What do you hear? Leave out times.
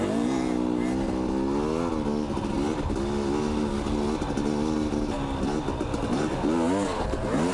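KTM 250 XC two-stroke dirt bike engine under way, its pitch rising and falling with the throttle, with wind rumble on the microphone.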